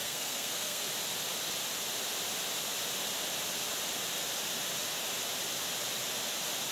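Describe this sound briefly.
Heavy rain falling in a steady downpour: a dense, even hiss with no let-up or changes.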